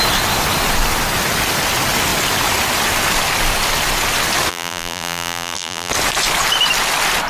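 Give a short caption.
A few short, high, thin chirps from bald eagles at the nest, over a steady hiss.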